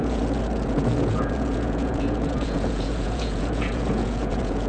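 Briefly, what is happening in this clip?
Steady road and engine noise inside a moving car's cabin.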